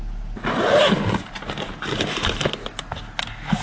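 Bedding and clothing rustling as a person shifts and sits up inside a car, followed by a string of small clicks and taps as things are handled, the sharpest about two and a half seconds in.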